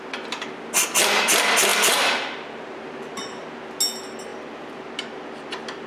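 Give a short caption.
Power tool run in three short bursts, spinning the nut off a rusty strut mounting bolt.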